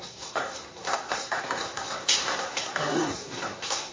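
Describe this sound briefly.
Table tennis ball clicking off the bats and the table: a few spaced knocks.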